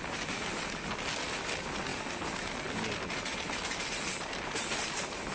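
Express passenger train running at speed, heard from an open coach window: a steady rumble of wheels on rail with rapid, irregular knocks as the wheels run over points and rail joints.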